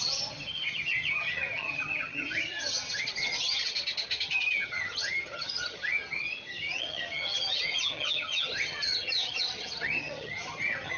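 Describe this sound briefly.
Caged songbirds chirping and calling without pause: quick runs of short, sharply rising and falling whistled notes mixed with harsher squawks.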